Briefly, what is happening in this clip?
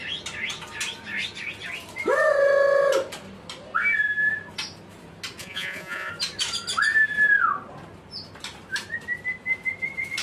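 White-rumped shama (murai batu) singing: a fast chattering run of short notes.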